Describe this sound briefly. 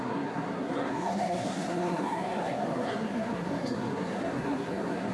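MTR modernised M-train (Metro-Cammell EMU) running, heard inside the passenger car: a steady rumble of wheels and running gear with several steady motor tones.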